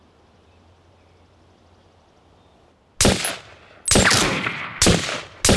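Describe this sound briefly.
Gunshots in an edited film gunfight. Single shots each ring out with an echoing tail.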